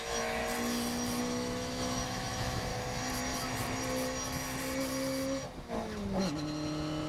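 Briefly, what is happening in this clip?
Onboard sound of a small-engined Morgan race car at full throttle.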